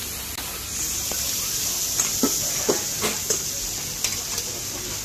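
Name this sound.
griddle sizzle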